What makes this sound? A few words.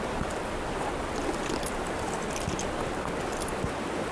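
ambient noise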